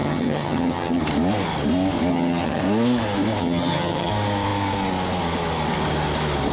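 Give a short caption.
A Husqvarna TE300's single-cylinder 300 cc two-stroke engine under way on a dirt trail. Its pitch rises and falls again and again as the throttle is opened and closed.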